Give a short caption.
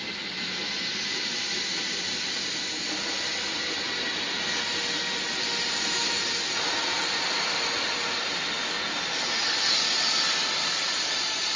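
Seibu Railway electric train, the 4000-series '52 Seats of Happiness' set, running past.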